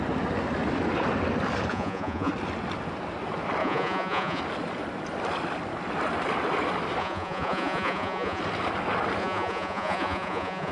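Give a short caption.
Wind on the microphone mixed with the wash of sea water, a steady noise that swells and eases in gusts.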